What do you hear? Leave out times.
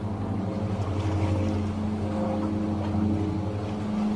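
Airplane engine running with a steady, low drone made of several tones, over a faint wash of sea waves.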